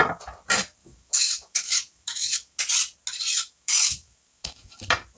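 Kinetic sand being cut and scraped with a blade: about ten short gritty rasping strokes, roughly two a second, a few starting with a soft thud.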